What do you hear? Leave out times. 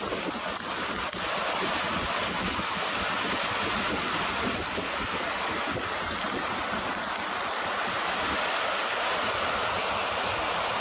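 Swollen river in flood, its fast muddy water rushing steadily.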